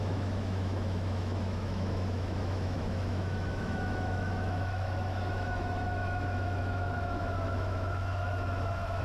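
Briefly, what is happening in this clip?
Aircraft engines running, heard from inside the cabin: a steady low drone.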